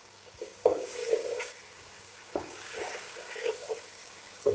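Wooden spoon stirring and scraping spiced onion-tomato masala around a nonstick pot, in irregular strokes over a faint frying sizzle.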